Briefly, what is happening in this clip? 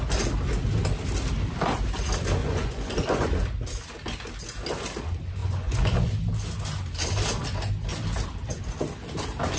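Soft rustling with scattered small clicks and clinks as clothing and accessories are handled.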